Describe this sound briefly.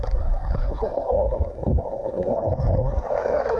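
Sea water lapping and wind at the surface.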